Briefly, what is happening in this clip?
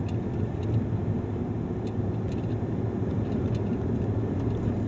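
Car driving on a dirt road, heard from inside the cabin: a steady rumble of engine and tyres, with scattered light clicks.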